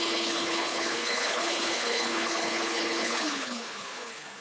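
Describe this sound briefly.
Electrolux Power System Z1710 1400 W upright vacuum cleaner running at its single full speed while pushed back and forth over carpet, with a low-pitched motor note under a steady hiss.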